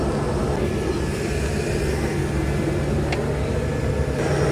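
Steady low hum and rumble of outdoor city background noise, with one faint click about three seconds in.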